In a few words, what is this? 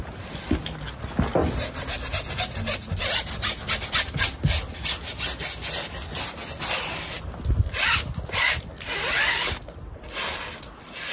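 scrub brush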